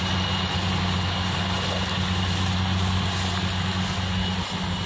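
Kubota DC-70 rice combine harvester working through standing rice, its diesel engine and machinery running at a steady, unbroken drone.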